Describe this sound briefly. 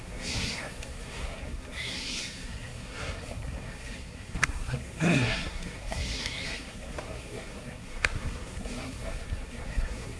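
Wind buffeting the action-camera microphone over the rumble of a fixed-gear bicycle's tyres rolling on asphalt.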